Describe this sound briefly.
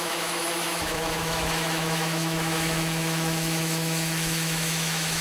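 Eurocopter X3 hybrid helicopter's twin turboshaft engines, main rotor and side-mounted propellers running, heard across several edited shots with steady tones and a rushing noise.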